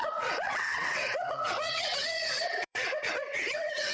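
A high-pitched voice screaming and shouting in long wavering cries, with a short dropout to silence about three seconds in.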